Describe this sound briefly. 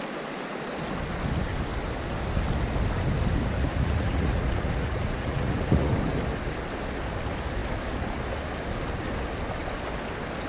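Rushing water of the Garona, a Pyrenean mountain river, flowing steadily close by, with a few short low rumbles.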